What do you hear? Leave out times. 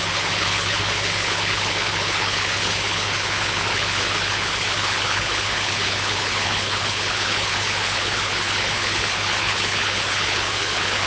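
Steady hiss of running water and aeration with a constant low electrical hum underneath, unchanging throughout.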